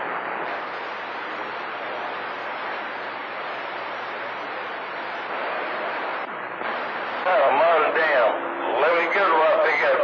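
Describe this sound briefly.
A CB radio receiving long-distance skip on channel 28: narrow-band voices come through static and hiss, rising and fading.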